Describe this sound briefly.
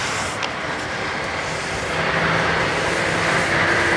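Electric clothes iron pressed and slid over a sheet of paper on a padded ironing board, a steady scraping rustle that grows louder.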